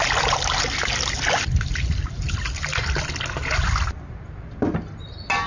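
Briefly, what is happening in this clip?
Water from a garden hose running into a stainless steel bowl and splashing over pieces of raw rooster as they are rinsed and rubbed by hand.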